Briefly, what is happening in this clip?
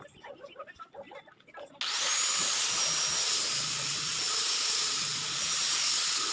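Handheld electric sander with a round sanding pad, sanding the face of a wooden raised-panel cabinet door.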